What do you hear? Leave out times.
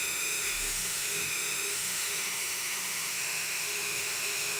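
Small handheld rotary tool running at high speed with a steady high whine, a polishing bit buffing a freshly zinc-plated diecast car body with metal polish.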